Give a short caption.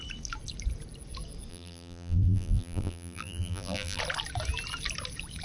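River water splashing and dripping as a folding mesh shrimp trap is handled and drawn up out of the water.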